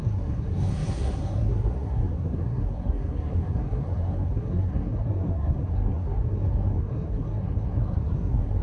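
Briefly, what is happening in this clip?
Steady low rumble of road and engine noise inside a moving car's cabin.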